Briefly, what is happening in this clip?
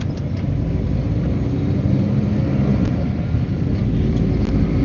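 Steady rumble of engine and road noise heard from inside a moving vehicle.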